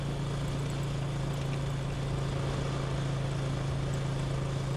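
Steady low engine drone of the moving vehicle carrying the camera, cruising at an even speed, with road and air noise over it.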